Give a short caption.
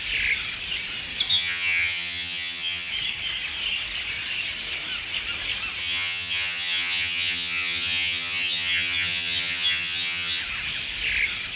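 Many birds chirping and calling together in a dense, unbroken chatter.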